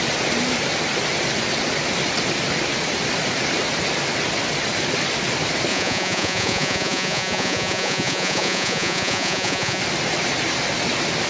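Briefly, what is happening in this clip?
Steady rushing of a small waterfall cascading over rocks.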